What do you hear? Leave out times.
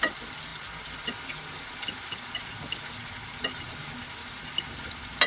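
Metal spoon clinking and scraping against porcelain plates while sausage slices are lifted out of beaten egg: a dozen or so sharp clinks.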